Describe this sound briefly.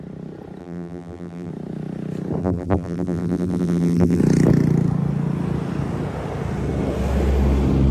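Road traffic, growing steadily louder.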